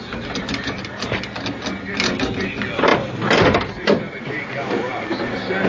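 Ford 170 straight-six engine idling steadily while running hot with a cooling problem. Three sharp knocks come about a second apart past the middle.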